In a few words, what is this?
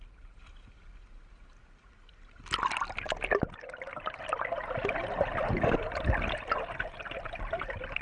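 river water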